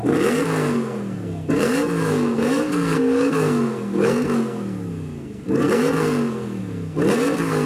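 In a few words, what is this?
car exhaust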